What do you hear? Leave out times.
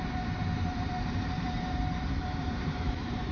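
A train running through the station: a steady rumble of wheels on the rails.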